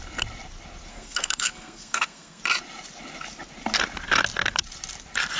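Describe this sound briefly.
Wind rumbling on the microphone, with rustling and crackling of leaves and twigs brushed close by, in many short bursts.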